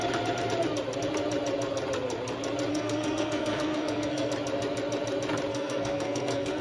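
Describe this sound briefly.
Electric sewing machine running steadily at speed, zigzag-stitching coiled cotton clothesline rope: a rapid, even needle rhythm over a motor hum whose pitch shifts slightly.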